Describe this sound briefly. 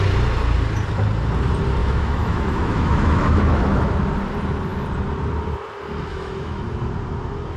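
Cars driving past on a street, the engine rumble and tyre noise of each swelling and fading as it goes by.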